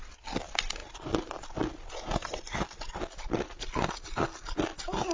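Ice being crunched between the teeth: a loud, steady run of sharp crunches, about three a second.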